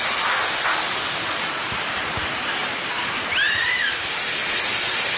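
River water rushing over shallow rocky rapids: a steady hiss. About three and a half seconds in there is a brief high call.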